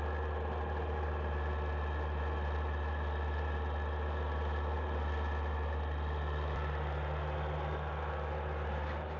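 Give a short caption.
Diesel engines of a tractor and a Tata Hitachi excavator running steadily while the excavator loads soil into the tractor's trolley: a loud, even low drone.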